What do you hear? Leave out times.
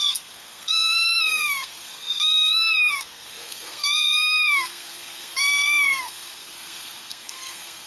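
Kittens crying.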